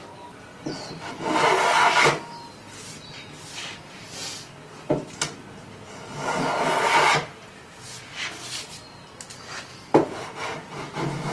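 Small hand tool scraped along the edge of the wood trim, trimming it: two long, loud rasping strokes about one and a half and six and a half seconds in, with weaker strokes between. A couple of sharp knocks as the tool touches down on the wood.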